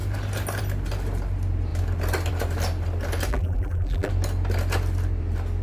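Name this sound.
toolbox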